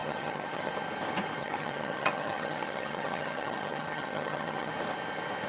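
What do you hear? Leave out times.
Homemade used-oil stove burner running with a pressurized flame: a steady rushing hiss of burning oil and air, with a thin steady whine underneath.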